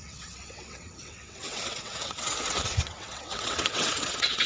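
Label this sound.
plastic bag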